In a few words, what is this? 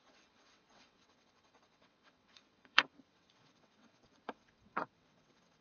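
paintbrush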